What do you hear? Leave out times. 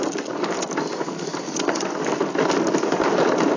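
Heavy rain falling around and onto a phone, a dense steady hiss dotted with crackling drop hits.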